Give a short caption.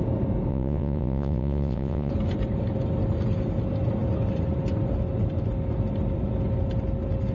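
Inside the cabin of an IndiGo Airbus A320-family jet: its turbofan engines running at a steady power while the aircraft rolls on the ground. A constant deep rumble with a steady whine on top that neither rises nor falls.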